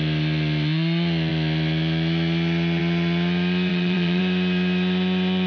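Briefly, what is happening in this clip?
Stihl chainsaw cutting through a thick log, its engine held high and steady under load.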